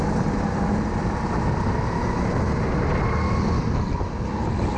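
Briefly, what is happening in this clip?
Rental go-kart engine running at speed, heard from onboard, its pitch rising and falling with the throttle through the corners.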